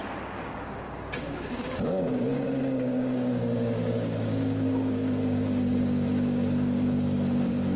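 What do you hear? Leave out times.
Porsche Carrera GT's 5.7-litre V10 cold-starting.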